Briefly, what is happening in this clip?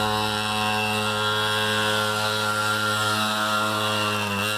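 Mini quad's small engine running as it is ridden.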